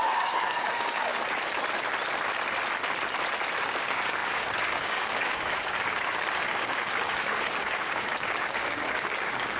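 A large crowd applauding steadily, with one voice cheering briefly at the very start.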